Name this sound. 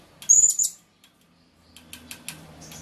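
hanging parrot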